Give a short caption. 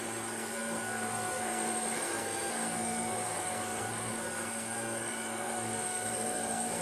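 Shark upright vacuum cleaner running steadily, with a constant motor whine, as it is pushed back and forth over a carpet mat.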